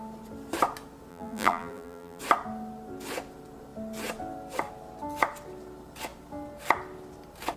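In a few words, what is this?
sizzling food, knife chopping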